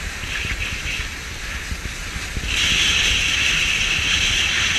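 Skis sliding and scraping over hard-packed snow in short hissing patches, then one longer scrape starting about halfway through, over a steady rumble of wind on the microphone.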